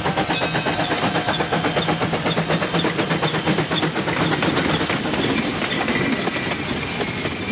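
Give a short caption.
Two-foot-gauge steam locomotive working hard, its exhaust chuffing in a rapid steady rhythm.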